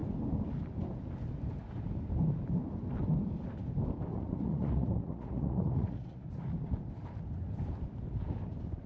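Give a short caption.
Wind buffeting the microphone at the riverside: a loud, uneven low rumble that swells and eases.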